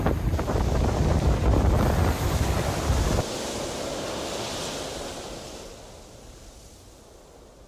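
Waves breaking and washing on a beach, with strong wind buffeting the microphone. The wind rumble cuts off suddenly after about three and a half seconds, leaving the hiss of the surf, which fades away toward the end.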